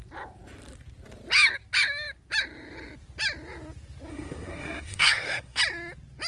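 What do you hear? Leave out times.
Young puppy crying: a string of short, high-pitched yelps and whines, each falling in pitch, about a dozen in all.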